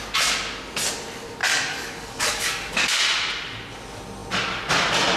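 Footsteps on a bare concrete floor, about two sharp steps a second, each echoing off the hard walls; they stop near the end.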